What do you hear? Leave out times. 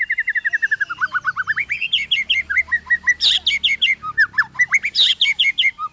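White-rumped shama singing. It opens with a falling trill.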